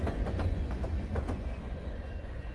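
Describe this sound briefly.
Freight train's boxcars rolling past.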